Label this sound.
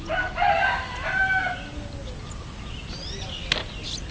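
rooster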